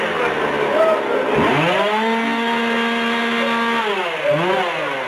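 An ATV engine revs up about one and a half seconds in, holds a steady high pitch for about two seconds, then drops back, with two short throttle blips near the end.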